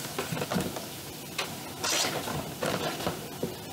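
Paper card being handled and folded closed: faint scattered rustles and small clicks, with one brief, louder rustle about two seconds in.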